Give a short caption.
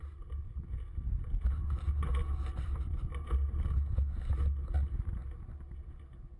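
Wind buffeting the microphone of a handlebar-mounted camera.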